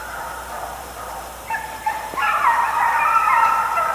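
Several overlapping animal calls: long pitched notes that step up and down in pitch, thin at first and fuller from about two seconds in.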